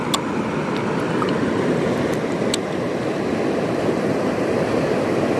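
Steady wash of sea surf breaking on the shore, with two small sharp clicks, one near the start and one about three seconds in.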